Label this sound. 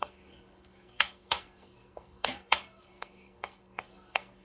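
spoon and bowl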